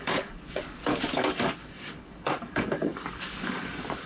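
Hard plastic CGC comic slabs knocking and clacking against each other as they are handled and pulled out, a run of sharp separate knocks with a cluster between one and two seconds in.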